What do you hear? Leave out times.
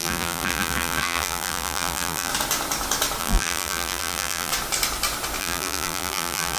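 Candle-heated steam engine of a toy pop-pop boat running: a rapid, uneven stream of small clicks from its drink-can-metal boiler.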